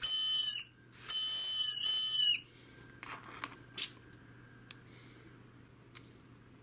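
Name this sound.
electric motor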